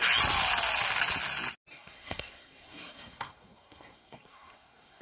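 Electric drill with a spade bit boring into a wooden board, running loud for about a second and a half and then stopping abruptly. After that come a few light clicks and taps as a metal concealed cabinet hinge is handled and set into the drilled hole.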